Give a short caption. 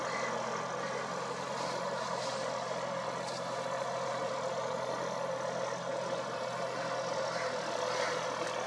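Farm tractor's diesel engine running steadily at low revs, a constant low hum.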